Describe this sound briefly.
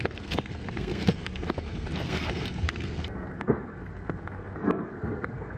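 Steady rain with scattered drop hits, and the rustle of a nylon tent and its stuff sack being unpacked and unrolled on a plastic groundsheet.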